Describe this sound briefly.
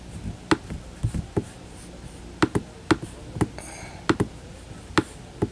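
Computer mouse button clicking: about a dozen short, sharp clicks at irregular intervals.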